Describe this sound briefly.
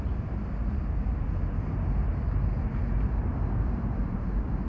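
Steady low rumble of outdoor ambience with distant road traffic, and a few faint clicks.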